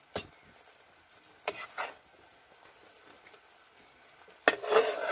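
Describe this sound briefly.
A metal ladle stirring and scraping bubbling caramel sugar syrup in a wok.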